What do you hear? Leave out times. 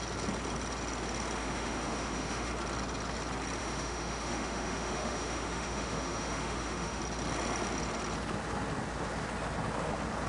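Tractor-driven Bauer MTX slurry mixer running, with the slurry churning and surging as a steady heavy rushing over the tractor engine's drone.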